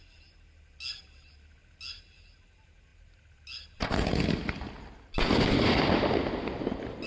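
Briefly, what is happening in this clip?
Medium-size sky shot firework.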